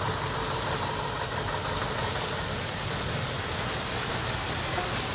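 Diesel engine of an older Scania tractor unit running as the truck drives slowly past, over a steady hiss from the wet road.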